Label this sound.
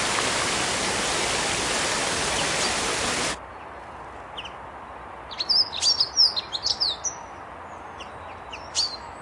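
waterfall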